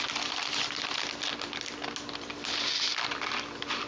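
Plastic bag of shredded lettuce crinkling and rustling as hands dig into it, a quick run of small crackles with a longer rustle about three seconds in.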